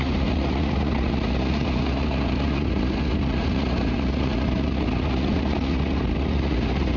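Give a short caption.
Diesel engine of a Volvo compact excavator running at a steady speed while it works its boom and bucket, a constant even drone.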